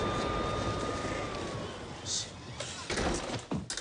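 Steady hum of distant highway traffic with a faint thin tone over it, fading away over the first two and a half seconds. A few sharp knocks and thumps follow near the end.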